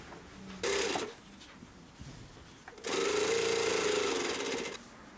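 JUKI industrial lockstitch sewing machine stitching fabric in two runs: a short half-second run about half a second in, then a longer run of nearly two seconds.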